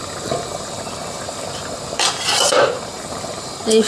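Curry boiling in an iron karahi, with metal clattering twice a little over two seconds in as the steel lid and pan knock together and stirring begins.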